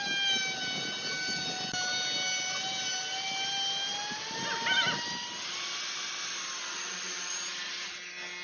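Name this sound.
router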